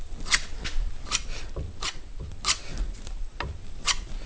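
Putty knife scraping and pressing two-part epoxy filler into screw holes in a wooden boat frame: a run of short, sharp scrapes, roughly two a second.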